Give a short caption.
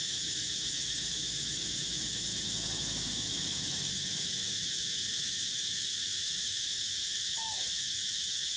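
Steady, loud drone of insects in tropical woodland.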